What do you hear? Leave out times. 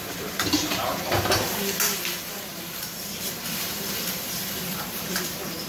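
Metal ladle stirring and scraping in a wok of pork and pineapple in thickened sweet and sour sauce, with a few sharp knocks of the ladle against the pan and a light sizzle.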